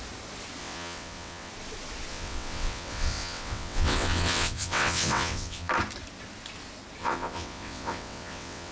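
Bedding rustling with soft thumps as a Boston terrier gets down off the bed, loudest about three and a half to five and a half seconds in. A few light clicks follow.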